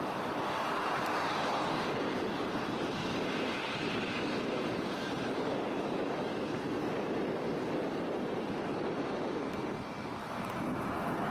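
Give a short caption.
Beechcraft King Air twin turboprop engines running at high power as it rolls along the runway, with a steady, hissy sound.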